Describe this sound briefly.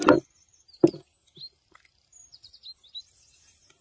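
Sparse food-preparation handling sounds.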